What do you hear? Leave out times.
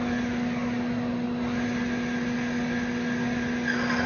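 WMW Union BFT 90 horizontal boring and milling machine running with a steady hum.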